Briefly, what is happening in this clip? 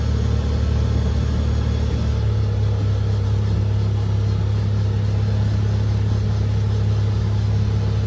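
CFMoto ZForce 950 side-by-side's V-twin engine running steadily while the machine drives along, heard from inside the cab.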